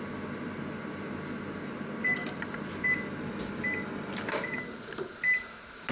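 Panasonic inverter combination microwave oven running with a steady hum, then beeping five times at one pitch as its cooking cycle ends. The hum stops, and the oven's drop-down door is opened with a few clicks and one loud clunk near the end.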